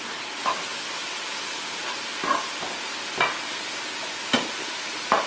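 Vegan beef crumbles, onions and vegan butter spread frying in a nonstick skillet with a steady sizzle. A wooden spatula stirs them, scraping and knocking against the pan about five times.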